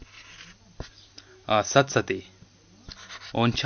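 A voice speaking two short bursts of words, with faint scratching of a stylus writing on a tablet screen in the gaps and a single sharp tap about a second in.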